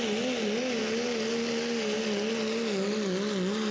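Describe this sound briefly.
Diesel pickup truck engine at full throttle pulling a weighted sled.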